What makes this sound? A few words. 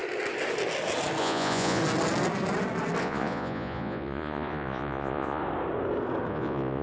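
jet aircraft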